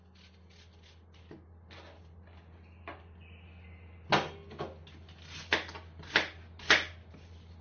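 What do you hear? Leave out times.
Kitchen knife cutting an apple on a plastic cutting board. Faint clicks of paring come first.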